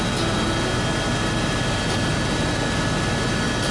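Bell 407 helicopter in cruise flight, heard inside the cabin: a steady, loud drone of rotor and turbine with a thin, constant high whine over it.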